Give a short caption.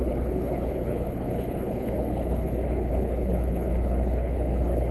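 Steady low rumble of a sportfishing boat's engine idling while the boat sits over the fishing grounds, unchanging throughout.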